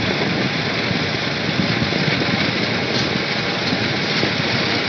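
Steady rushing rumble heard while riding a cable car high over a valley: wind on the microphone mixed with the car's running noise.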